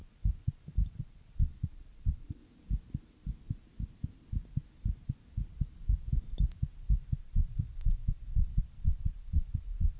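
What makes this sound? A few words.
heartbeat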